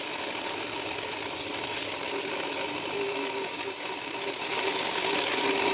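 Sandpaper pressed against a cork rod handle spinning on a home-built cork lathe: a steady, coarse sanding hiss over the hum of the lathe's motor, getting a little louder in the second half.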